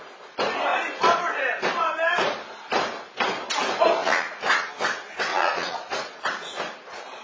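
Wrestlers' feet and bodies hitting a wrestling ring's canvas-covered floor: a rapid, uneven run of thuds and smacks, two or three a second.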